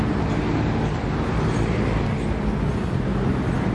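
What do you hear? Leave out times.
Steady din of busy road traffic, a continuous engine hum with no break.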